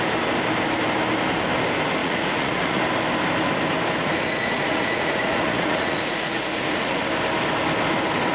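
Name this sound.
machinery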